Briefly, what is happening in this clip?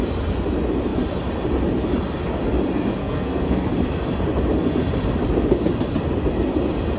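Empty railroad tank cars of an ethanol train rolling steadily past, their wheels rumbling and clicking over the rail joints in a repeating rhythm.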